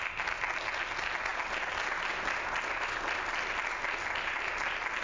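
Audience applauding steadily, starting at once and holding an even level.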